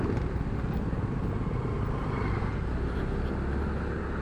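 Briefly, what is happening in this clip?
Motorcycle riding along a road.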